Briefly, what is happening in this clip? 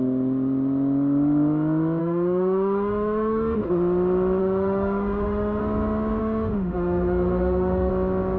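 Triumph Street Triple S inline-three engine through an SC-Project SC1-R slip-on exhaust with its dB killer fitted, under way.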